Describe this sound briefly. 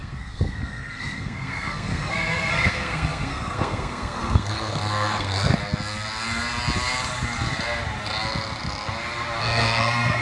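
100 cc two-stroke kart engine, its pitch repeatedly rising and falling as the kart speeds up out of corners and backs off into them on its laps.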